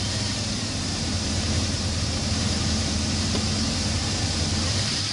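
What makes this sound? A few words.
truck engine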